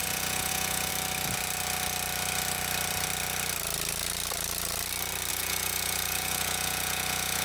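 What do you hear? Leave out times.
Small gas engine of a hydraulic log splitter running steadily while cherry logs are split.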